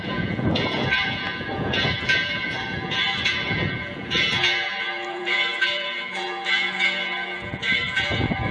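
Church bells ringing: repeated strikes with their tones ringing on and overlapping.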